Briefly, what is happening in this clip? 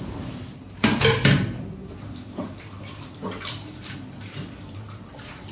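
Tap water running into a stainless steel kitchen sink while a stack of plates is handled, the plates clinking together.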